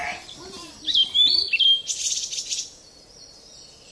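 Birds chirping: a run of short, high, gliding calls about a second in, then a higher buzzy call, dying away about three seconds in.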